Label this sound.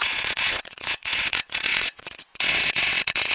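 wire brush tool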